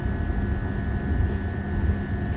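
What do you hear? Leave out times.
Inside a Škoda Vagonka EJ575 electric multiple unit running at speed.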